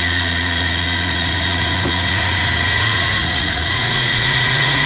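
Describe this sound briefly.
Formula Ford race car's engine heard from the cockpit, running loud at speed on track. Its pitch climbs under acceleration and drops sharply a couple of times at gear changes.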